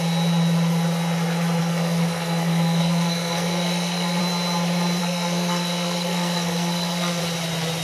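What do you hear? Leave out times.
Random orbital sander running steadily as it sands a wooden board.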